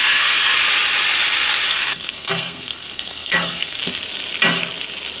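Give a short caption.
Steak frying in a cast-iron skillet.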